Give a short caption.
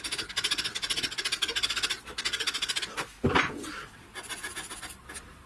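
Hand-carving chisel scraping into Welsh slate in many short, repeated strokes as letters are cut, with a few sharp clicks among them.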